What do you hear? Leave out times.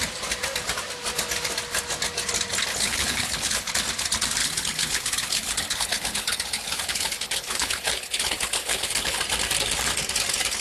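A Boss Hoss motorcycle's 632-cubic-inch V8 running.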